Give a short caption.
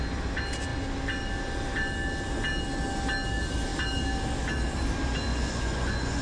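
Amtrak passenger train led by diesel locomotives approaching and passing close by in deep snow: the engines give a steady rumble, and a high ringing repeats at an even beat for most of the pass.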